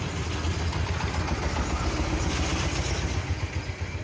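A motor running steadily with a low, fast-pulsing hum.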